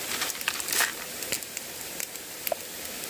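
Steady rush of flowing stream water, with a few sharp clicks and crackles over it.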